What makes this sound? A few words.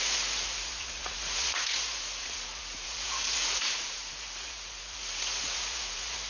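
bamboo cutting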